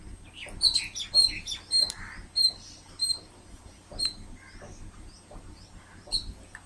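Small birds chirping faintly: short, high chirps repeated irregularly, some sliding upward.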